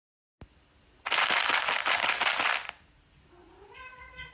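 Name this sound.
cat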